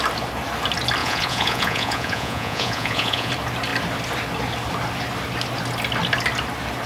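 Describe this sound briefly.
Cassava juice dripping and trickling from a cloth bundle of grated cassava into a metal pot as the cloth is squeezed, with many small irregular drips throughout.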